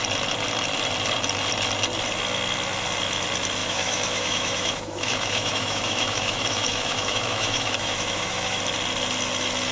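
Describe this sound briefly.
Small electric bench machine for restoring the sealing end of a Bosch common-rail piezo injector valve pin, running with a steady buzz and low hum.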